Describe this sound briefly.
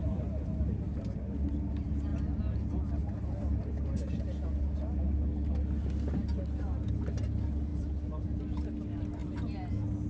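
Thalys TGV high-speed train running, heard inside a passenger car: a steady low rumble with a constant hum and occasional faint clicks.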